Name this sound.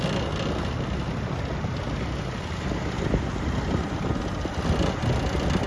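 outboard motor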